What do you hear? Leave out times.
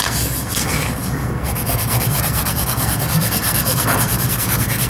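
Coloured pencil shading back and forth on paper, a soft, steady scratchy rubbing.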